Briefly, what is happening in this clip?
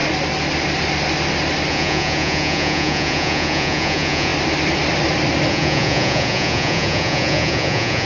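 Tractor engine running steadily, driving a threshing machine as it works.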